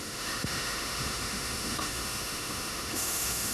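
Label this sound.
rice cooker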